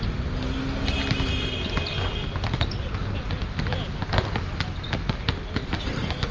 Ln., Sec., Zhongshan N. Rd., 淡水區正德里 - Next to the basketball court
Next to the basketball court, Traffic Sound